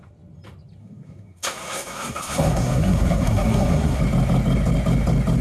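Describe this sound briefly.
A Harley-Davidson Road Glide Special's V-twin, fitted with a Bassani Road Rage 2-into-1 exhaust and an S&S 475 cam.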